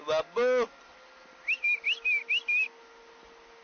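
Five short whistled chirps, each rising quickly in pitch, about four a second, a little under two seconds in.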